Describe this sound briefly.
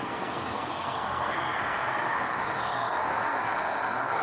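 Mi-8 helicopter's turbine engines running on the ground with the rotors turning: a steady rushing noise with a high, even whine.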